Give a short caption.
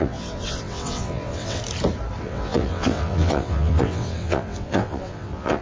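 Large knife chopping and cutting a yellowfin tuna on a wooden cutting board, giving sharp knocks at an uneven pace, about a dozen in all.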